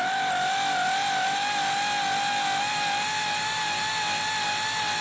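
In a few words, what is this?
power tool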